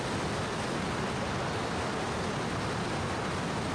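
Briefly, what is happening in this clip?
Niagara Falls: a loud, steady rush of water pouring over the brink.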